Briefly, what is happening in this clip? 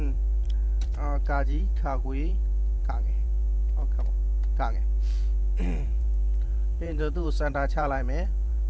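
Loud, steady low electrical mains hum running under everything, with a voice talking in short, broken phrases over it.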